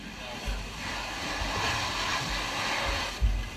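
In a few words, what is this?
fire hose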